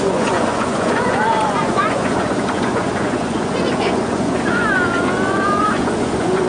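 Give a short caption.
Steady rushing noise, with several short high-pitched calls that glide up and down.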